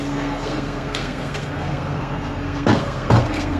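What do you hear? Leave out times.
A steady low machine hum.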